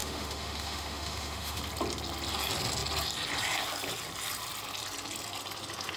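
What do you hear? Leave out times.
Chicken karahi sizzling faintly in a wok, with a few soft spatula scrapes.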